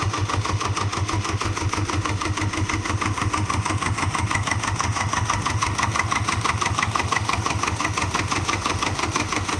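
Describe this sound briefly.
Allgaier AP17 tractor's single-cylinder air-cooled diesel engine idling steadily with an even, rapid chugging.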